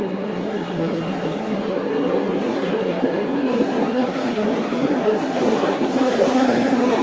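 Running sound heard inside the passenger cabin of a JR Kyushu 305 series electric motor car: rumble of wheels on rail with steady motor tones, growing steadily louder.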